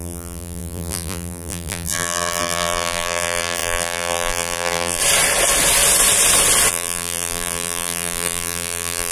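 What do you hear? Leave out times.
A few sharp clicks.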